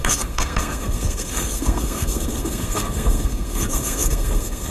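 Chalk writing on a blackboard: a few sharp taps of the chalk against the board in the first second, then quieter scratching strokes.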